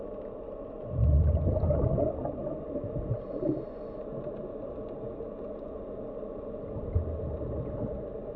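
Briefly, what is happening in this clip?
Scuba diver breathing through a regulator, heard underwater.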